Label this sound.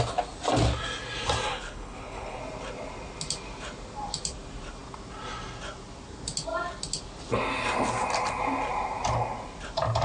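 clicks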